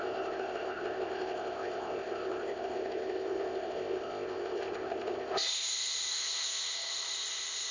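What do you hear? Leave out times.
Metal lathe running with its chuck spinning while a cutting tool turns an aluminium blank. The tone changes abruptly several times.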